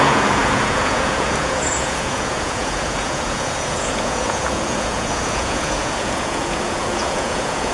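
Steady outdoor background noise that eases slightly after the start, with two faint, short, high chirps about one and a half and three and a half seconds in.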